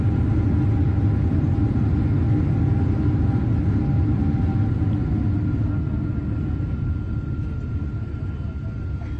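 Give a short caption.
Loud, steady low rumble inside a jet airliner's cabin as it rolls along the runway after landing.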